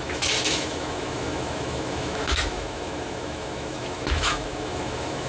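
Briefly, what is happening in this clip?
Pressure flaking of a knapped blade.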